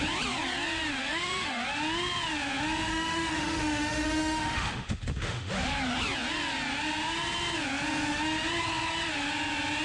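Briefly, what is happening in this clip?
FPV quadcopter's brushless motors whining, the pitch rising and falling continuously with the throttle.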